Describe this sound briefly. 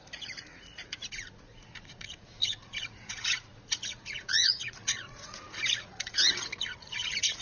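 Cockatiels chirping and calling in short whistled squawks.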